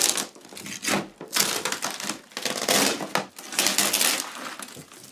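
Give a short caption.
Circular saw running steadily as it cuts along wooden floorboards.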